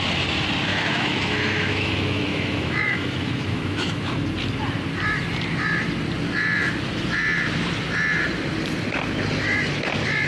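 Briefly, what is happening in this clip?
Crows cawing again and again in short calls, singly or in runs of two or three, over a low steady hum.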